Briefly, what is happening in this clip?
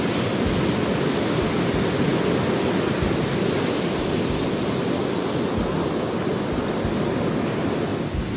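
Steady rushing wind on the microphone, with irregular low buffeting thumps.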